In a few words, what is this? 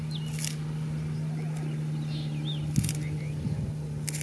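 cutting greens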